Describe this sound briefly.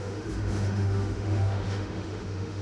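An Otis Regen elevator car travelling down the shaft, heard from inside the car as a steady low hum with a few faint ticks.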